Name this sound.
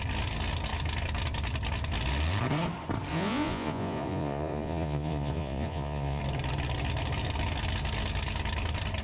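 car engine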